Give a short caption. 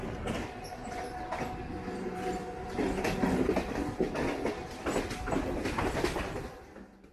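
Mumbai suburban EMU local train running, heard from its open doorway: wheels clattering over rail joints and points, with a few brief wheel squeals.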